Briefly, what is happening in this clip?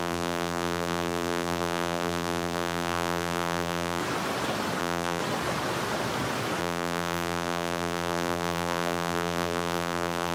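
Mountain stream running steadily over rocks, an even rushing water noise.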